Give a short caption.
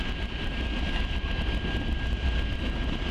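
Freight train of BNSF covered hopper cars rolling past at steady speed: a continuous noise of wheels on rail with a strong low rumble. A thin steady high tone runs through it.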